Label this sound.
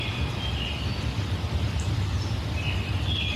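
bird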